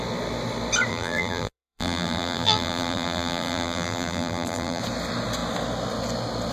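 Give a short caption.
A few brief, high-pitched animal squeaks over steady background noise.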